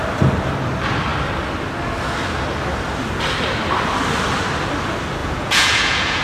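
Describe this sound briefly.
Ice hockey rink noise heard from beside the boards.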